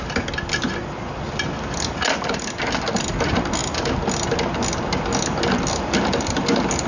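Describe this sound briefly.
5/16-inch ratcheting wrench clicking in quick, irregular runs as it loosens the single bolt holding a lawnmower's cable bracket.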